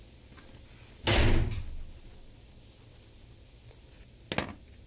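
A loud knock about a second in, dying away within about half a second, then a short sharp click near the end.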